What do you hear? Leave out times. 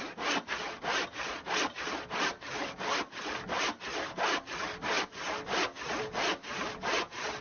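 Hand saw cutting through wood.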